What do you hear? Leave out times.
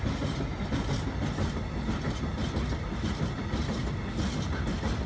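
Loaded freight train of open-top gondola wagons rolling steadily past at close range: a continuous loud rumble of wheels on rail with frequent clicks and clacks as the wheels run over rail joints.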